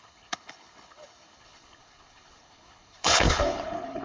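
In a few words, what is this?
shotgun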